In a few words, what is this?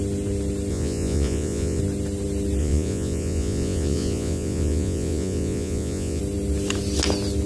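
hum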